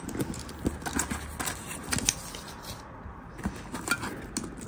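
Hands rummaging inside a Louis Vuitton Speedy 25 handbag, making scattered light clicks and rustles as the items inside are moved about.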